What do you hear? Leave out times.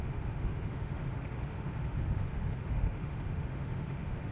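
Sodi RT8 rental kart engines idling in a queue, a steady low running.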